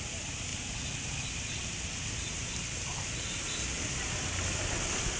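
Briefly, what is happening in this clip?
Steady outdoor ambience: a low rumble with an even high-pitched hiss above it, and no distinct event standing out.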